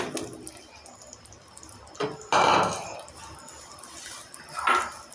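Whole boiled eggs tipped from a plastic bowl into a pressure cooker of spiced water, plopping and splashing in. There is a sharp splash at the start, the loudest about two and a half seconds in, and another near the end.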